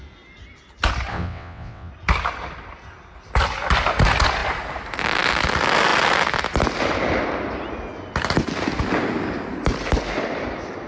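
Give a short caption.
Fireworks display.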